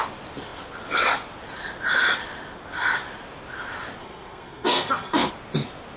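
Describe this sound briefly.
A woman coughing in short bursts over a Skype call's audio.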